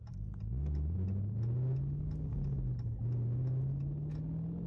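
Car engine accelerating, heard from inside the cabin: its pitch climbs, dips briefly about three seconds in, then climbs again.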